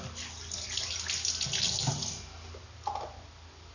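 Kitchen tap running into a drinking glass for about two seconds, then shut off.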